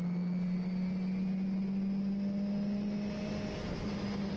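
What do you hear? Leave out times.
Race car engine at full throttle, its pitch climbing slowly and steadily.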